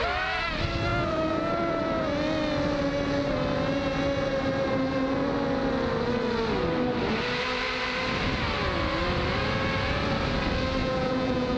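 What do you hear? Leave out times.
Hexacopter's six Tiger MN1806 2300kv brushless motors with 5x3 two-blade props whining in flight.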